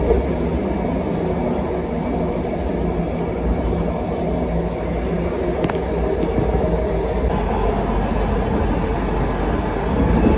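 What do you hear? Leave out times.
Passenger train running along the rails: a steady rumble of wheels on track, with a few sharper clacks from the wheels now and then.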